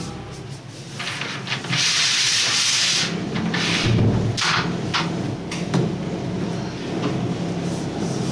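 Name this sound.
carrom board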